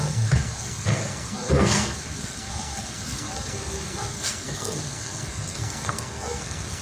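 Steady hiss from a pot of hot water on the stove, with a few brief handling sounds, the loudest about one and a half seconds in, as lumps of fermented cassava dough are put into the water to pre-cook.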